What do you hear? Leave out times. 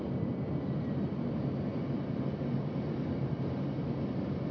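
Airliner cabin noise on final approach: a loud, steady rush of engine and airflow.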